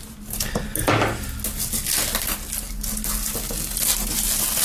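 Clear plastic shrink-wrap film crinkling and crackling as it is slit with a knife and peeled off a box, with a sharp click about a second in and the crinkling thickening from about two seconds in.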